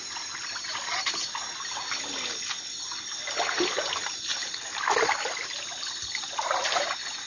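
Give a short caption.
Rainforest insects calling steadily in a high-pitched chorus, some with an even pulsing beat, over a trickle of stream water.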